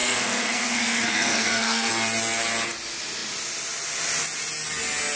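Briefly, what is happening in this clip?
Angle grinder with a thin cutting disc slicing through sheet metal: a steady motor whine over the harsh hiss of the disc in the metal.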